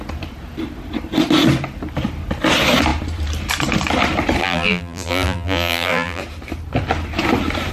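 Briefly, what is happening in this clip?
Cardboard shipping box being opened by hand: its tape cut and pulled, the flaps scraped and torn open, with irregular rips, rasps and sharp knocks.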